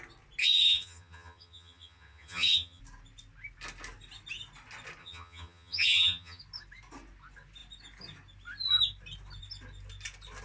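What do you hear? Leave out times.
Canaries chirping: about a dozen short, high chirps at irregular intervals, with a couple of brief rustling noises from the nest in between.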